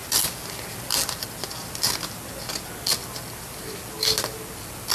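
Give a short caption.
Paper being torn by hand in short rips.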